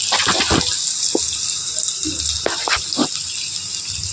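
A few light metal clinks and knocks from a small aluminium tempering pan of hot oil being handled, over a steady hiss.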